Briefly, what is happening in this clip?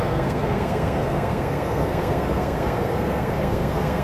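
Kenworth W900L semi truck's diesel engine running under way at highway speed with road noise. Its low drone eases off and picks up again a few times.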